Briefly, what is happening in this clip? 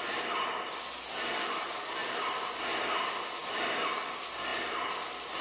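Paint sprayer spraying paint: a steady hiss, broken by many brief gaps.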